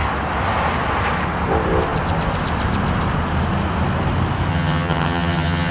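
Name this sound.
road traffic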